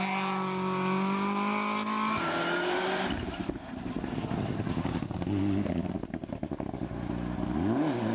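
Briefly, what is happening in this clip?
Rally cars driving hard through a tarmac stage one after another. Their engines rev up and drop back through gear changes, rising and falling in pitch as each car passes.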